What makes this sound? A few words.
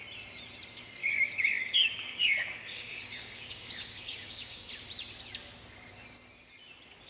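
birds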